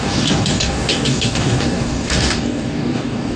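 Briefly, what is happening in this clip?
Inside a Neoplan K4016td city bus standing still, its MAN D0826 six-cylinder diesel idling with a steady hum.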